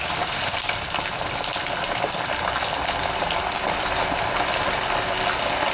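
Breaded pork belly cubes deep-frying in hot soybean oil, a steady sizzle dotted with many small crackling pops, with one louder pop about half a second in. The pieces have just been lowered into the oil.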